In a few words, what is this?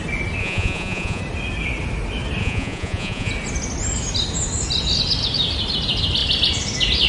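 chirping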